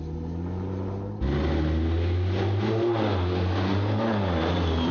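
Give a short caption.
Tuned, big-turbo BMW 340i's B58 turbocharged inline-six running steadily.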